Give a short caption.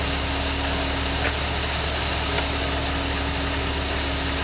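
Concrete mixer truck's diesel engine running at a steady speed while the drum turns and concrete discharges down the chute, with a few faint ticks over the drone.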